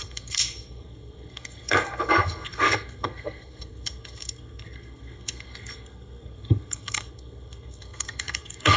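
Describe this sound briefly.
Clicks of a Honda keyless remote's plastic casing being pressed shut, and clinks of its metal key ring being handled.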